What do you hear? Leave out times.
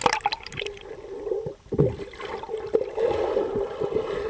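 Water splashing and gurgling with a few sharp clicks as the model diving robot goes under.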